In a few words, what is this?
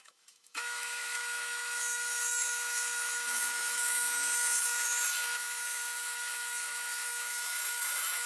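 wood lathe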